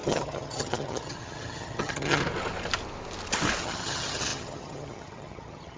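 Boat anchor chain clinking and rattling in several separate bursts as the anchor is lowered over the side by hand.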